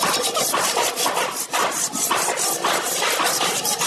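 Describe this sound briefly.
Hand sanding or scraping a plastered wall with a flat pad.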